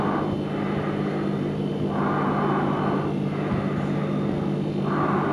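Slow, heavy breathing, one breath about every three seconds, over a steady low hum.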